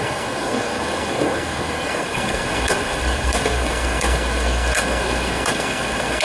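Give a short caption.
Stream water running steadily over a small dam.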